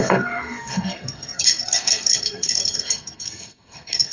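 Bangles on the wrists clinking and jingling faintly in short clusters as the hands roll mawa dough into balls. A brief pitched sound that falls in pitch comes just after the start.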